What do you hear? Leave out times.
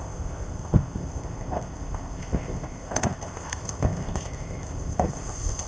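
Inflatable boat at sea: a steady low rumble of wind and water, with scattered light knocks and clicks from handling at the side of the boat.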